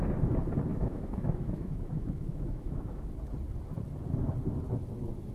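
Thunder rumbling over rain, a steady low rumble that eases off a little about halfway through.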